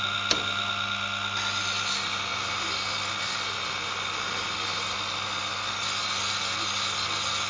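Tormek T-7 water-cooled grinder running with a steady low motor hum while a chisel in its jig is ground on the wet stone, a steady grinding hiss from about one and a half seconds in as the bevel is taken back to remove chips from the edge. A light click near the start.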